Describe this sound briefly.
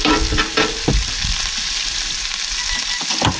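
Breakfast frying in a pan on a camp stove, a steady sizzle with a utensil scraping and clicking against the pan.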